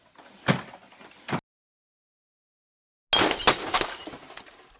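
Two sharp knocks, then, after a dead gap, a sudden loud crash with clinking and rattling that dies away over about two seconds, like something breaking.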